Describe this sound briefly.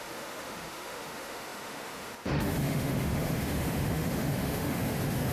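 Floodwater rushing, a steady noisy rush.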